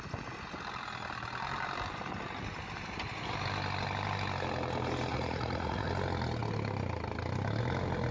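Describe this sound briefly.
Mahindra 605 DI tractor's diesel engine running hard while working a front loader on sand, its revs rising and falling with the loader's moves.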